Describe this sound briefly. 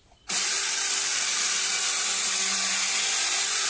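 Two-handed Sharpex electric chainsaw running steadily as its chain cuts crosswise through a log.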